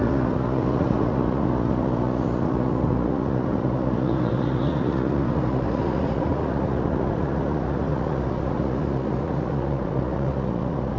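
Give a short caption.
Kymco Downtown 350i scooter's single-cylinder engine running on the move.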